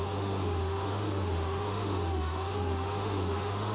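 Isuzu NMR truck's 4.3-litre naturally aspirated diesel with mechanical injection, running with its oil filler left open to check for blow-by; no oil spits out. Its speed rises a little right at the start, then holds with a slight waver.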